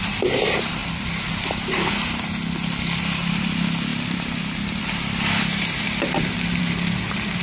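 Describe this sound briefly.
Yellow noodles, pork liver and bok choy sizzling in a hot wok as they are stir-fried.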